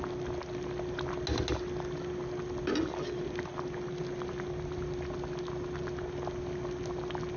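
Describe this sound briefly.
Pot of mung bean soup bubbling at a steady boil, over a constant low hum.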